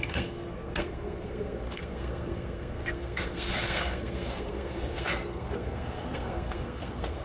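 Eggs being cracked and dropped into metal egg-bread molds: a handful of sharp knocks of shell, the loudest about half a second in, and a short hiss near the middle, over a steady low hum.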